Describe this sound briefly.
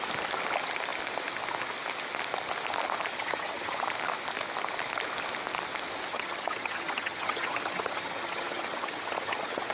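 Light rain pattering on the water surface: an even hiss full of small drop ticks.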